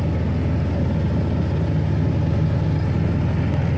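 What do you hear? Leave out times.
Small utility vehicle's engine running steadily while driving, a constant low drone.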